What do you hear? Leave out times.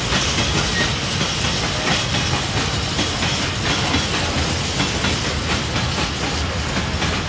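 A freight train of Falns four-axle hopper wagons rolling past: a steady, loud rumble of steel wheels on the rails with a rapid clickety-clack.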